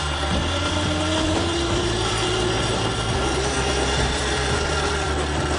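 Candy electric dirt bike on the move: its motor whines, rising in pitch as it speeds up and falling away near the end, over a steady mechanical rattling and grinding that the rider calls an awful noise.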